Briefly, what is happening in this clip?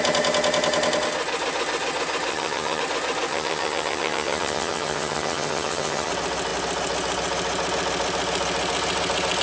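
Homemade scrollsaw running, its motor fed by a variable frequency drive.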